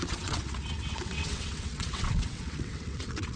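Rustling and crackling of tall grass being moved through and handled, with scattered small clicks and one louder thump about one and a half seconds in, over a low steady rumble.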